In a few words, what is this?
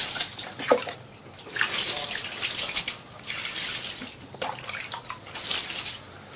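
pouring water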